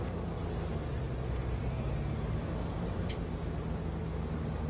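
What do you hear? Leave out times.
Large diesel farm tractors running under load while packing a clamp of chopped silage maize, the engine note drifting up and down.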